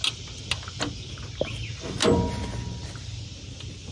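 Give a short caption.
Scattered light clicks and metal clinks of hands and tools working over the open valve gear and injectors of a stopped Detroit Diesel 6-71.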